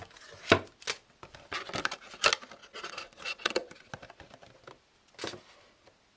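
Cardboard packaging being handled: box flaps bent and rubbed, and a cardboard box set down on a table with several sharp taps and knocks, growing sparser and quieter after about four seconds.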